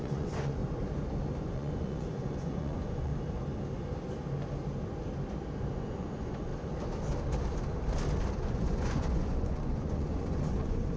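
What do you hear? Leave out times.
Cabin noise inside a Boeing 747-400 landing: the steady rumble of engines and airflow on final approach.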